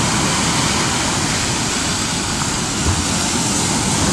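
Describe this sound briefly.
Sea waves breaking on rocks and washing up a sandy beach.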